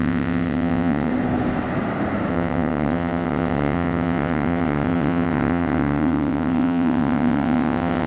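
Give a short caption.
Scania V8 truck engine running as the truck drives by, its note shifting up and down.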